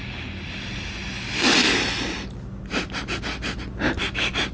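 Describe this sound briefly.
A man breathing hard through his mouth against a pen held at his lips.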